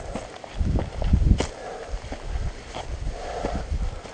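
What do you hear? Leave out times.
Footsteps in riding boots scrambling over loose rock on a steep slope, with heavy breathing and irregular low thumps and knocks as a dirt bike is pushed uphill by hand.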